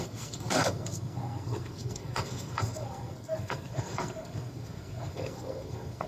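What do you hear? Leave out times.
Scattered light clicks and taps of plastic and metal parts being handled: an electric kettle's base connector and a screwdriver.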